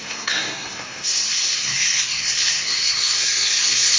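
A short knock, then a steady loud hiss that starts about a second in and keeps going.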